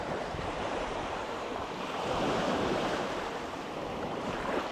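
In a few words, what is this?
ocean waves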